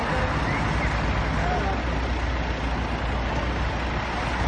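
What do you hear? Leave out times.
Backhoe loader's diesel engine running steadily as the machine drives over rough earth with its front bucket down.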